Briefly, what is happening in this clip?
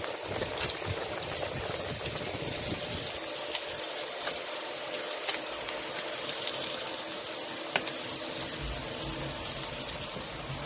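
Salmon steaks sizzling on a charcoal grill over open flames, a steady hiss with scattered crackles from the burning coals.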